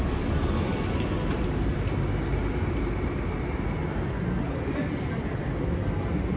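Street ambience dominated by a steady low rumble of slow-moving cars driving past on a narrow paved street, with faint voices of passers-by.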